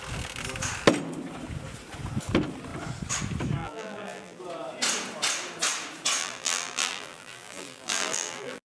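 Carbine fire in a room-clearing drill: a quick string of about eight sharp shots, roughly three a second, in the second half. Two heavy knocks come earlier, and voices run throughout.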